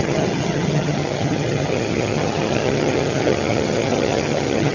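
Steady rushing noise of fast, turbulent water in a concrete channel, mixed with uneven low rumbling from wind buffeting the microphone.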